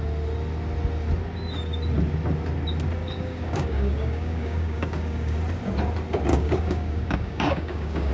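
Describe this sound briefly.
Cat tracked hydraulic excavator running steadily under load with a constant low engine drone and a steady hum, as its bucket pushes through brush. Branches crack and snap throughout.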